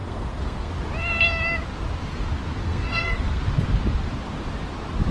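A cat meowing twice: a longer, high meow about half a second in, then a shorter one about two and a half seconds in.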